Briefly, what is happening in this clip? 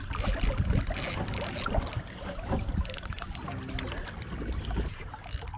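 Wind buffeting the microphone over water slapping against the hull of a small fishing boat, rising and falling in gusts.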